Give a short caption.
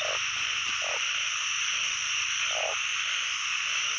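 Pond chorus of calling frogs, narrow-mouthed frogs (อึ่ง) among them. A dense steady high-pitched chorus runs throughout.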